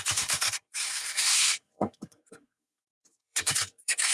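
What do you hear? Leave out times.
Ratchet wrench backing out the two bolts that hold the carburetor to the intake manifold.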